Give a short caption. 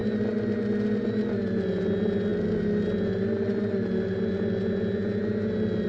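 Multirotor drone's electric motors and propellers whining steadily, heard from the camera on board.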